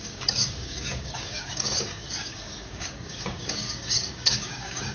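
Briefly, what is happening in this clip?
Wire whisk scraping and clicking against the inside of a non-stick pot in quick, irregular strokes, stirring flour into melted ghee to make a thick roux.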